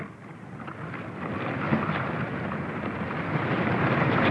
Urbanização Vila de Alva, Cantanhede, Portugal - The trunk of an Olive tree on a windy day
Contact mic placed on the trunk of an Olive tree during a windy day.
Coimbra, Portugal, 19 April